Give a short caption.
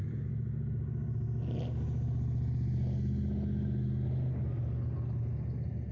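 Loud engines of modified street cars on a cruise, idling and revving through their exhausts.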